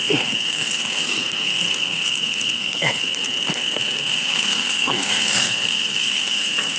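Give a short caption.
Spring peepers calling in a dense chorus, a steady high-pitched peeping, over the crackle of a wood campfire and steaks sizzling on the grill grate.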